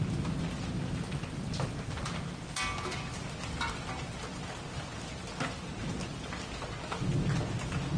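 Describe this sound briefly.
Steady rain falling during a thunderstorm.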